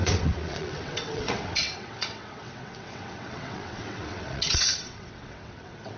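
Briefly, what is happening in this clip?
Steel butcher's knife knocking and scraping on a granite countertop.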